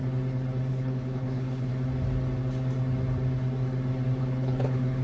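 Steady low electrical hum with a few fainter higher tones above it, unchanging throughout, from a running kitchen appliance motor.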